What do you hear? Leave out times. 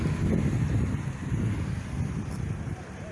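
Wind buffeting the microphone.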